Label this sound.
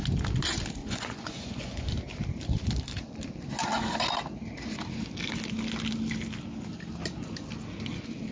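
plastic packet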